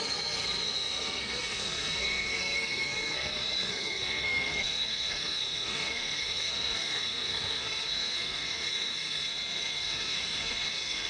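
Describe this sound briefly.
Sukhoi Su-30MKI fighter's twin turbofan engines.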